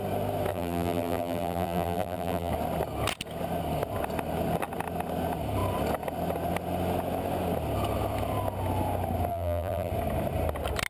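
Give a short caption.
ATV engine running under changing throttle, its pitch rising and falling as it rides a rough, muddy trail.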